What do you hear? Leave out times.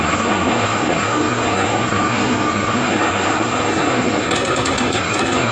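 Towboats' diesel engines running with a steady drone as they push barges past each other on the river.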